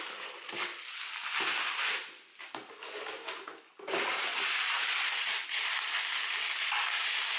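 Clear plastic wrapping being crinkled and peeled off a boxed phone, an uneven crackling rustle that drops away briefly about three seconds in.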